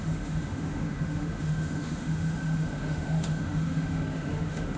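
Pork belly slices cooking on a tabletop charcoal grill, with a few sharp crackles from the fat, over a steady low hum in the room.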